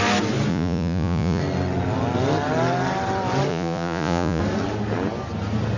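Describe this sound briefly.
Several demolition derby cars racing on a dirt figure-8 track, their engines revving up and down at different pitches.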